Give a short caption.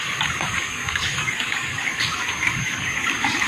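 Birds chirping in short repeated calls over a steady high-pitched tone.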